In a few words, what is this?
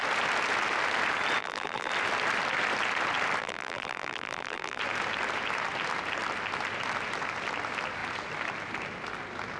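applause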